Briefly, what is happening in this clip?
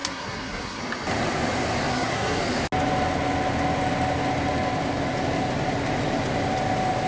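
Combine harvester running, heard from inside the cab.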